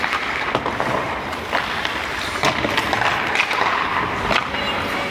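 Ice hockey skate blades scraping and carving on rink ice, with sharp clacks of sticks striking pucks and pucks hitting ice, several times over.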